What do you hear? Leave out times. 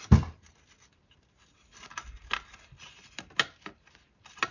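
Small bolts on a 3D printer motherboard mount being unscrewed with a hand tool.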